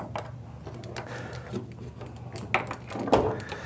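Scattered small clicks and rattles of electrical wires and plastic-sleeved spade connectors being handled and pushed onto terminals.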